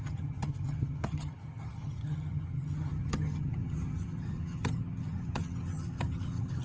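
Boxing gloves smacking during sparring: single sharp slaps every second or so. From about two and a half seconds in, a low steady vehicle engine hum swells underneath.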